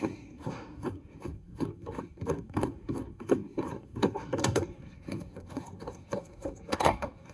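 A Torx screwdriver turning set screws out of a plastic tail-light mount: a run of small irregular clicks and scrapes, a few louder ones about four and a half and seven seconds in.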